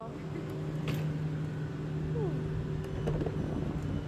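Steady low hum of a passenger train standing at the platform with its doors open.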